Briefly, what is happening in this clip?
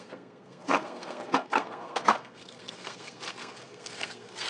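Vegetable prep in steel kitchen pans.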